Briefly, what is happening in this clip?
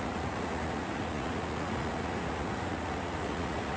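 JR Shikoku 2700 series diesel railcar standing at the platform with its engines and cooling fans running, a loud, steady rumbling hum with a few faint held tones.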